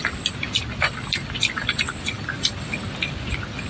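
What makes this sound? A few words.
piglet chewing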